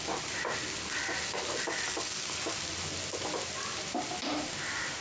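Chicken pieces with capsicum and onion sizzling in a nonstick frying pan as a wooden spatula stirs them: a steady sizzle with short spatula knocks and scrapes against the pan, and one sharp clack about four and a half seconds in.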